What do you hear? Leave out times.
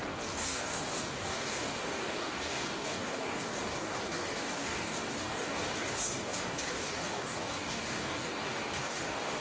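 Loaded autorack freight cars rolling past at close range: a loud, steady rumble of steel wheels on rail with a thin, steady high ring over it.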